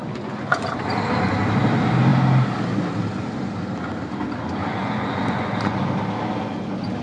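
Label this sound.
car interior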